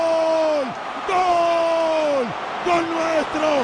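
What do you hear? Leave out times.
A male radio football commentator shouting "gol" over and over.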